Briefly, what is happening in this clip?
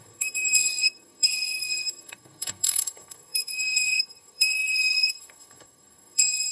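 Torque wrench beeping in short high pairs as each of five wheel lug nuts reaches its set torque of 100 foot-pounds, with a sharp metal knock between groups as the socket goes onto the next nut.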